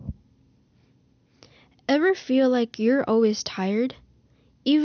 Sound effects > Objects / House appliances
PulseFuel Gummies
A short spoken commercial script recorded for a student media project. Clear English narration intended for promotional or marketing use.
marketing, studio, reading, voice, clear, narration, promo, spoken, voiceover, commercial, script, advertisement, english, female, word